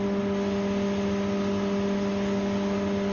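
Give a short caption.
Electric feed mill running steadily, grinding grain into meal: a loud, even hum with a constant tone.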